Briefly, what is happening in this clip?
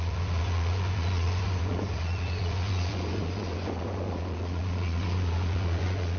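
Tour boat's engine running with a steady low drone, over the rushing churn of its wake behind the stern.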